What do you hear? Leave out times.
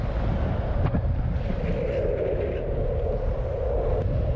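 Wind rushing over the microphone and longboard wheels rolling on asphalt at speed, a steady heavy rumble.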